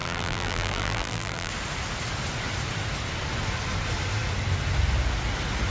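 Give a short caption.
Heavy rain falling as a steady, even hiss.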